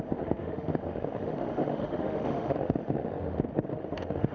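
Aerial fireworks bursting: a rapid, irregular string of sharp bangs and crackles over a steady din, with a denser cluster of cracks near the end.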